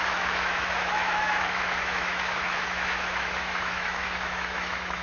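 Large audience applauding, a steady wash of clapping that slowly dies away near the end.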